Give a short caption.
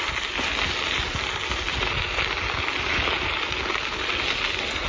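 Bicycle tyres rolling on a gravel path.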